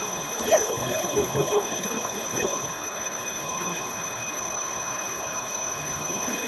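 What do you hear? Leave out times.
Brushless 950KV motor of an RC rock crawler giving a steady high-pitched whine of several fixed tones.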